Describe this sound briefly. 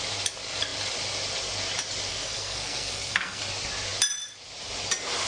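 Diced tomatoes frying in oil in a metal kadhai, a steady sizzle, while a metal spatula stirs them with scattered scrapes and clinks against the pan.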